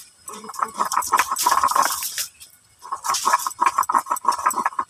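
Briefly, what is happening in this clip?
Stone grinding slab (shil-nora) being worked by hand, a stone muller scraping rapidly back and forth over the slab in three bouts of strokes with short pauses between.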